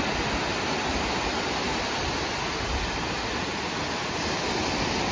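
Small waves breaking and washing up the shore of a sandy beach: a steady rushing with a low rumble underneath.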